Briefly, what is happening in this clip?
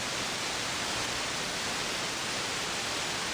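Steady static hiss from an SDRplay RSP1 software-defined radio in AM mode, tuned to an empty airband channel: the receiver's own noise during dead air between transmissions.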